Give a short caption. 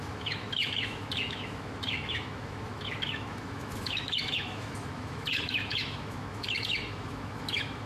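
Pet budgerigars chirping.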